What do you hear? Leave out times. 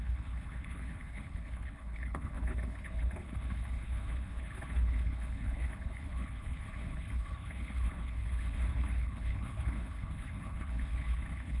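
Steady wind rushing over the microphone of a camera mounted on a hang glider's wing in flight: a heavy, low, buffeting rumble that surges and eases.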